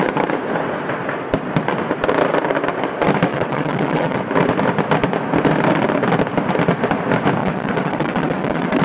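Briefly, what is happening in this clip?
A dense barrage of aerial firework shells bursting in rapid succession.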